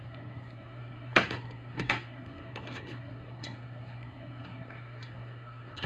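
Close-miked eating of stir-fried noodles with chopsticks: a handful of sharp clicks and smacks from chewing and from chopsticks against the plate, the loudest about one and a half seconds in and the last near the end, over a steady low hum.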